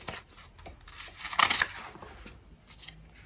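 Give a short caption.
Pages of a hardcover picture book being turned by hand.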